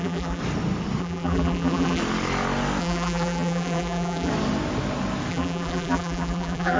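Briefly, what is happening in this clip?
Low vehicle and rail rumble.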